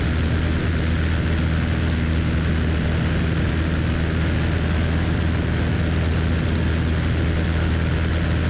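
Cessna 172's engine and propeller running steadily as the plane climbs out after takeoff, heard from inside the cockpit as an even, unchanging low drone with a light hiss over it.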